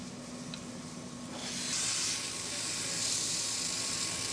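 Steady low engine rumble, with a hiss of water spray from a fire hose on the burnt RV joining about two seconds in and continuing.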